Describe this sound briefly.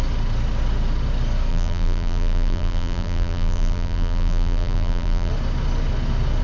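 Inside a city bus cabin at the rear seats: a steady low engine and road rumble.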